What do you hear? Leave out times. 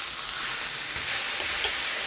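Ground-beef burger patties sizzling steadily on a hot griddle while they are smashed flat with a metal burger smasher and spatula, with a few light clicks and scrapes from the metal tools.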